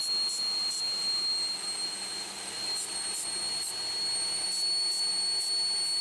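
2001 Pontiac Aztek GT's 3.4-litre V6 running with a steady, ear-piercing high-pitched whine, while carb and throttle body cleaner is sprayed around the intake plenum in about ten short hissing bursts. The whine is a vacuum leak, which the owner bets is a leaking plenum gasket.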